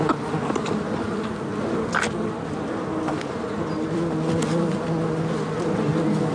Ferme de Belleprade - A young calf is born during the night, he suck his mother pie with a lot of fly around.
A young calf is born during the night, he suck his mother pie with a lot of fly around.
Recorded in a field from the 'Ferme de Belleprade' on the morning of July, 18th, 2013.
Recorded with a MS Setup (Schoeps CCM41+CCM8) and a Sound Devices 788T Recorder.